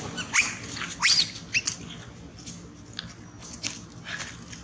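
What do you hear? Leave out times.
Long-tailed macaques calling.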